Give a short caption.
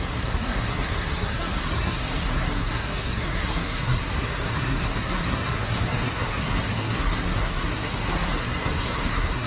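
Steady low rumble with a hiss, the running noise aboard a moving ride boat gliding through a greenhouse.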